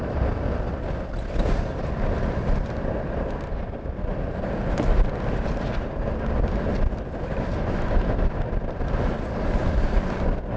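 Wind buffeting the microphone on the deck of a sailing ship under way, a steady deep rumble, with a few light knocks from sail cloth and rope being handled.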